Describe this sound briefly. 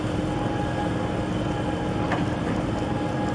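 Steady rumble and machinery hum of a large 8,800 TEU container ship under way at slow speed, mixed with wind and water noise.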